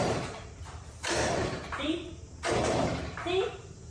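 Pull-cord starter of a small handheld gas yard tool yanked three times, each pull a short burst of noise, roughly a second and a half apart; the engine does not catch.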